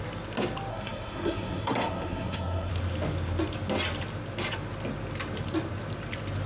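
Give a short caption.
Pork belly pieces being stirred into coconut milk in an aluminium cooking pot: irregular clinks and knocks against the pot with light liquid sloshing.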